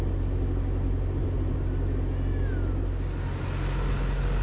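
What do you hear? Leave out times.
Narrowboat's inboard diesel engine running steadily under way.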